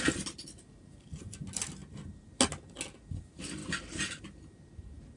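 Lego bricks and plastic pieces being handled and moved about: short rustling bursts and scattered sharp plastic clicks, the loudest click about two and a half seconds in.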